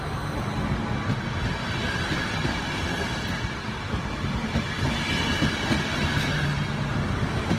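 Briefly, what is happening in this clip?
Passenger coaches of an ÖBB EuroCity train rolling past at speed.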